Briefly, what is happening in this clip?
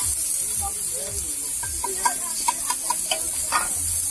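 Oil sizzling on a large flat iron griddle as two metal spatulas scrape and clack against it, stir-frying sliced onions and vegetables. A steady hiss runs under irregular metallic clicks and scrapes.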